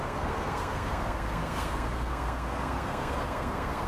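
Steady low rumble of road traffic and vehicle engines, with an even hiss above it.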